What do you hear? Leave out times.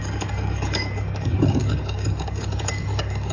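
Metal spoon stirring a thin vinegar salad dressing in a small ceramic bowl, clinking against the bowl now and then.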